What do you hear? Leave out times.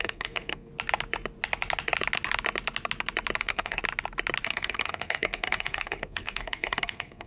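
Typing on a Keychron K4 mechanical keyboard with lubed Glorious Panda tactile switches, a steel plate, a foam-stuffed case and ASA-profile keycaps: a quick run of keystrokes.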